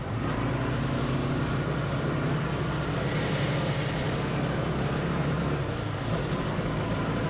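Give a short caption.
Engine of a homemade off-road vehicle running steadily while under way, loud and even.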